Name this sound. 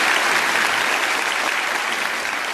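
audience applause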